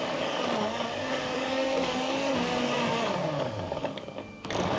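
Electric kitchen appliance motor running on fruit and vegetables, its pitch wavering as the load shifts. About three seconds in the pitch falls away and the sound dips, then it comes back loud just before the end.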